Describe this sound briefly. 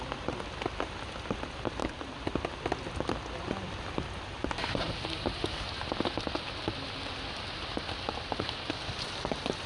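Rain falling steadily on wet stone and leaves, a constant hiss dotted with many separate drops ticking down.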